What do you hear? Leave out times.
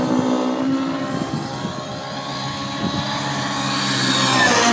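Align T-REX 700N nitro RC helicopter in flight, its YS 120SR glow engine and rotor note rising and falling in pitch and loudness as it passes and manoeuvres.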